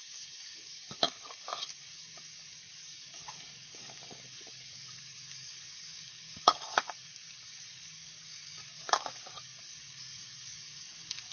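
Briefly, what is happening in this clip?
Rice, vegetables and egg sizzling gently in a steel kadai, a steady frying hiss. A metal spatula knocks and scrapes against the pan in a handful of sharp clicks as the rice is stirred in.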